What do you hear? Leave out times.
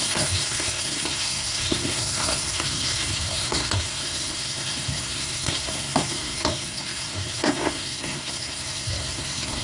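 Pork and chicken pieces sizzling as they brown in a metal wok.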